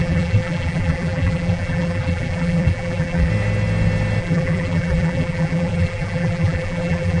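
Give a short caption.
Steady, unchanging drone of helicopter engine and rotor noise, low and even, with a few fixed whining tones above it.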